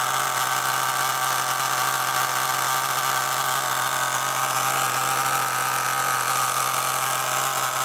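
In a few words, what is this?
nitro engine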